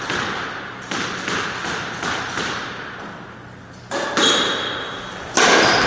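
Squash rally: the ball cracking off rackets and the walls in quick, echoing knocks, a pair every second or so. A short squeak about four seconds in, and the loudest crack near the end, ringing on around the court.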